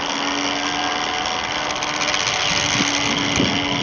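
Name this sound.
model airplane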